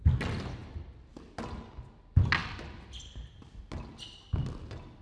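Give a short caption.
A squash rally.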